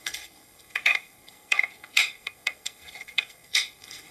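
Irregular sharp clicks and clacks of Glock 17 pistol parts being handled and fitted back together, about eight in all, the loudest about two seconds in.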